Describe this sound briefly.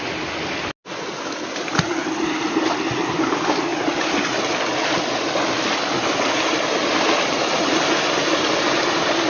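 Shallow mountain stream running over rocks in small cascades: a steady rushing and gurgling of water.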